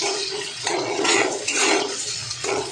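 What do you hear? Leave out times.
Chopped onions sizzling in hot oil in a nonstick kadai, with a steel spatula scraping and clicking against the pan as they are stirred. A steady low hum runs underneath.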